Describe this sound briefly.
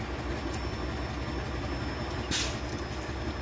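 A steady, low mechanical drone, like an engine or machinery running nearby.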